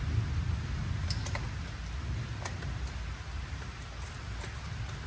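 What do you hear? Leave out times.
Scattered sharp metallic clicks and taps of a hand wrench being fitted and turned on a fitting of a Ford 7600 tractor's hydraulic lift cover.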